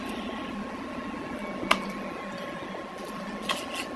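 Metal spoon clinking against a plate while scooping food: one sharp clink about two seconds in, and two lighter ones near the end. Under it runs a steady background hum with a thin high whine.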